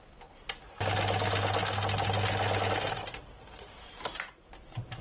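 Electric sewing machine stitching a seam through fabric: a steady motor hum with rapid needle clatter for about two seconds, then it stops. A few handling clicks follow, and the motor starts briefly again near the end.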